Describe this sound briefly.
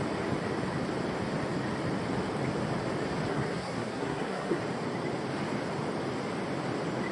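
River water flowing in a steady rush.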